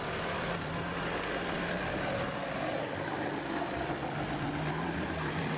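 Off-road 4x4's engine running steadily under load as it crawls through deep mud and water, with a constant wash of splashing and churning mud; the engine tone strengthens a little past the middle.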